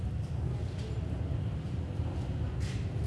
Walking around the still half finished new areas at the Palais de Tokyo during the 30 hr non-stop exhibition.